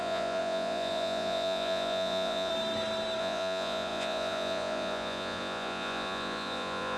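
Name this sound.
commentator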